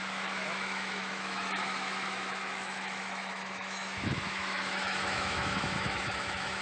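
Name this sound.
radiator fan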